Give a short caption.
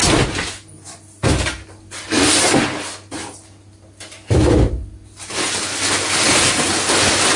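Styrofoam packing blocks and plastic-wrapped embroidery-machine parts being handled: irregular knocks, thuds and rustling.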